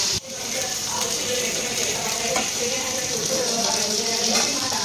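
Chicken pieces sizzling and crackling steadily as they shallow-fry in oil in a nonstick kadai, with a flat spatula moving them in the pan later on. A louder hiss at the start stops abruptly about half a second in.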